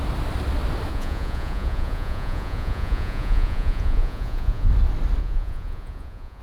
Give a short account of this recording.
wind, rest area, Binaural recordings, Sony PCM D100+ Soundman OKM II